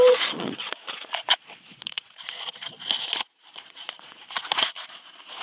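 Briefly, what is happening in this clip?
A phone's microphone rubbed and knocked as the phone is handled against clothing, giving irregular rustling and clicking.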